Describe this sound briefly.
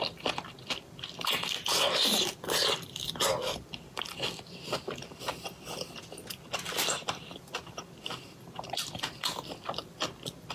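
Close-miked biting and chewing of whole raw marinated shrimp in their shells.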